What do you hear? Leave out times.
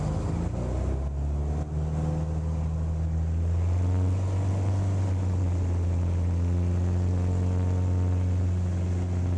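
Light aircraft's piston engine and propeller heard from inside the cockpit.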